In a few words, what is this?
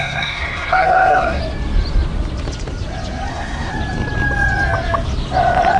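rooster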